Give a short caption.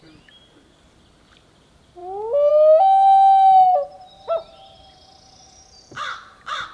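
Common loon wailing.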